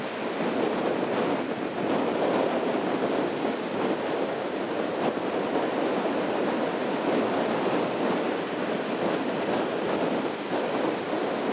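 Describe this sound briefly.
North Sea surf breaking on a sandy beach: a steady, continuous rushing wash of waves.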